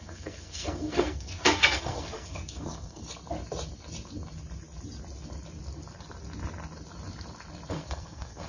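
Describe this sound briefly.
Pork and bamboo shoot cooking in a pot, bubbling steadily, with a utensil knocking against the pot now and then.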